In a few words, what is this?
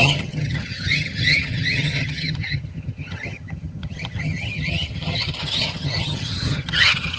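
RC car motor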